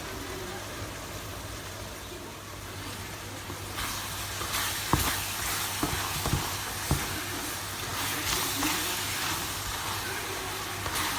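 Chopped pineapple cooking in sugar syrup in a nonstick wok, sizzling softly. About three and a half seconds in, a wooden spatula starts stirring it, scraping through the fruit with a few sharp knocks against the pan.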